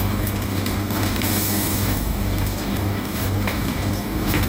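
Hand mixing marinated prawns with raw egg and flour in a bowl: faint soft squishing and light patter of fingers working the wet batter, with scattered small clicks.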